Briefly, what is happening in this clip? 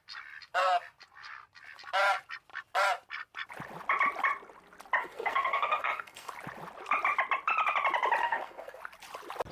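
A series of animal calls in several distinct parts.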